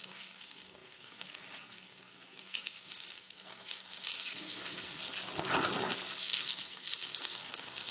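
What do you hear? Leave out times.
Shielded metal arc (stick) welding with a 3/32-inch E308L-16 stainless steel electrode at 85 amps DCEP.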